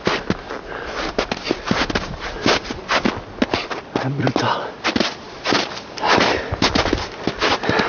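Footsteps crunching in snow: irregular steps with sharp clicks and scuffs.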